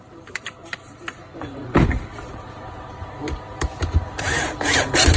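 A few light clicks and a sharp knock about one and a half seconds in from handling the angle grinder, then a Makita cordless drill-driver starts about four seconds in and runs, driving a screw into the grinder's gear housing.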